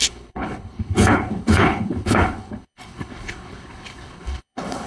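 Three sharp knife chops on a cutting board, about half a second apart, followed near the end by a steady hiss.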